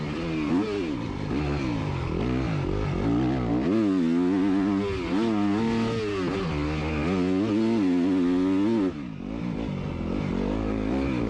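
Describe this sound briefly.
Full-size Yamaha motocross bike's engine revving hard on a dirt track. Its pitch repeatedly climbs through the gears and drops back as the rider shifts and rolls off, with a few sharper dips in loudness.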